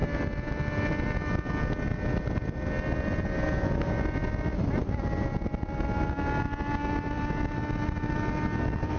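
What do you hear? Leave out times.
Yamaha XJ6 inline-four motorcycle engine through an open, straight-piped exhaust, pulling hard at highway speed.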